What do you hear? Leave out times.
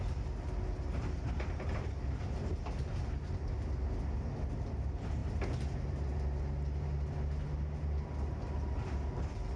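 Volvo B7TL double-decker bus heard from inside the saloon on the move, its six-cylinder diesel working hard with the engine note rising and falling, and the body and fittings rattling and knocking throughout.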